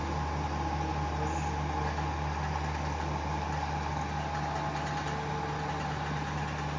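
Steady low drone of a passenger train's diesel engine running as the train rolls slowly past, with a constant hum and no marked wheel clatter.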